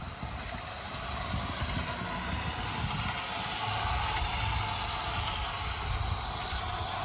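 O gauge model diesel locomotive running along its track, a steady rolling rumble and hiss of wheels on rail and motor that grows louder over the first few seconds and then holds.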